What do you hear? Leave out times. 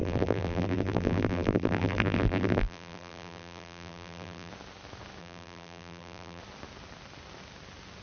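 Hoofbeats of several horses galloping on a dirt trail, a dense clatter heard through the hiss and low hum of an old film soundtrack.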